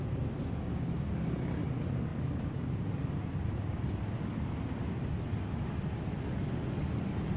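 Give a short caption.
Steady street traffic, mostly motorbikes, running by continuously at an even level.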